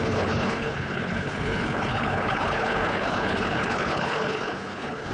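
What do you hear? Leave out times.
John Deere compact diesel tractor engine running steadily under a front loader carrying a round hay bale.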